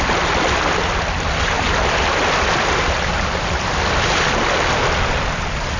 講美村, Baisha Township - Wave and tidal
Wave and tidal, At the beach
Zoom H6 + Rode NT4